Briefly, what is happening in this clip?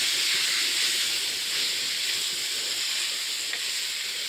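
Fenugreek leaves, chicken and freshly added raw potato chunks sizzling steadily in a hot pan as they are stirred with a wooden spoon.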